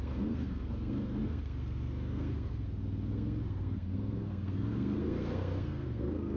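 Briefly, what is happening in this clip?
ATV engine running under constantly changing throttle.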